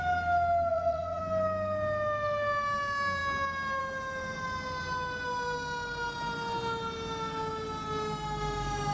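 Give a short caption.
Fire apparatus sirens on an emergency response.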